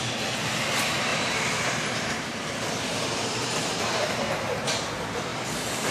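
A car driving slowly up a driveway, its engine and tyres making a steady noise.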